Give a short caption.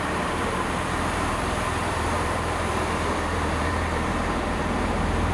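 A GWR Class 166 Turbo diesel multiple unit runs in alongside the platform and passes close by: a steady low diesel engine drone with rumbling wheel and rail noise.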